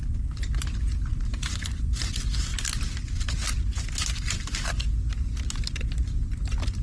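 Irregular crackling and rustling clicks over a steady low rumble.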